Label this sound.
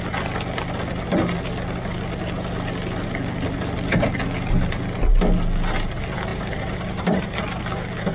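rain on car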